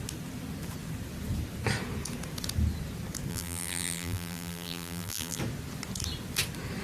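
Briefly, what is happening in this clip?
Small plastic Lego bricks being handled and pressed together: scattered sharp clicks over a faint background.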